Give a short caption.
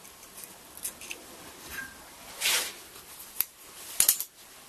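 Scattered sharp metallic clicks and clinks of small metal tools and fittings being handled by hand, including locking forceps, with a few brief rustles.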